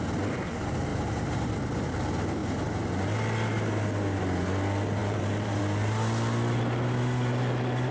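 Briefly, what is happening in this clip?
Snowmobile engines running at speed over snow.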